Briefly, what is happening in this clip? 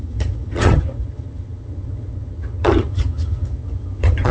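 Kitchen handling sounds: about five separate knocks and clicks.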